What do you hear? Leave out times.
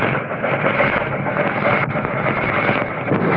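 Miniature live-steam locomotive running, its exhaust chuffing in a steady, even rhythm.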